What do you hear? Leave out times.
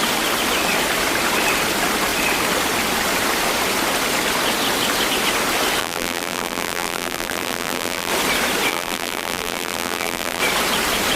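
Steady rushing noise.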